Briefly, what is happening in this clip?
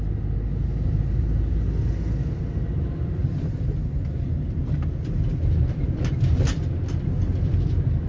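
Road traffic: a steady, deep vehicle rumble that grows gradually louder, with a few faint gliding whines and small clicks over it.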